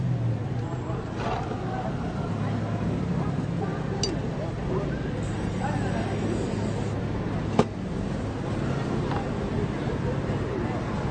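Aerosol spray-paint can hissing for about a second and a half, some five and a half seconds in, with two sharp knocks before and after it. Behind it runs a steady street background of traffic hum and crowd chatter.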